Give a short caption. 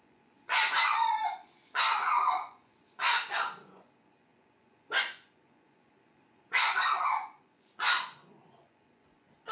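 Shiba Inu barking at a cardboard box it dislikes: about nine irregular barks, some short and sharp, others drawn out.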